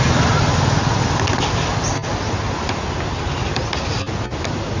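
Forest ambience: a steady hiss over a low rumble, broken by about six short sharp clicks.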